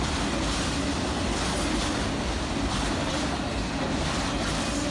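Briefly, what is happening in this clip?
Auto rack freight cars rolling past at speed: a steady, loud rumble with the wheels clacking irregularly over the rail joints.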